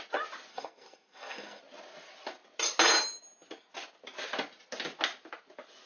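A butter knife scraping and tapping against a measuring cup while flour is scooped and levelled, with one louder, ringing metallic clink about halfway through.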